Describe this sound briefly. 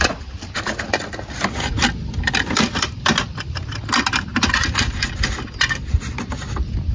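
Hard plastic clicking and rattling from a toy MAN garbage truck's side-loader arm being worked by hand.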